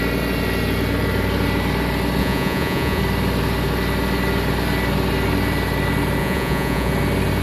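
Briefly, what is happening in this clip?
Compact tractor's engine running steadily while mowing with its mower deck, with a steady high whine over the engine's hum, which wavers slowly.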